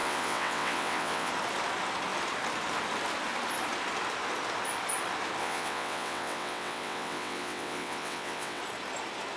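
H0-scale model trains running over the layout's track, a steady whirr of wheels and motors that slowly fades, with a few sharp clicks near the start.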